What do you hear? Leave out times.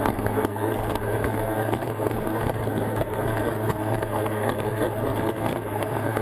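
Racing outboard engine of an OSY-400 class raceboat running hard and steady, heard from on board the boat.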